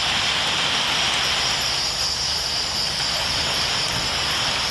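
Steady chorus of insects, a constant high-pitched buzzing. A broad rush of noise swells and fades over the first two seconds.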